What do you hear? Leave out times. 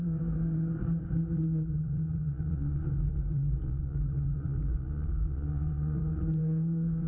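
Super 1600 class race car's engine heard from inside the stripped cabin, running hard under racing load as a loud, steady drone whose pitch shifts down and back up a few times.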